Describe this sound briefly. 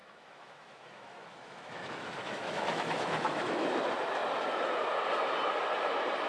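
Steam-hauled express passing at speed.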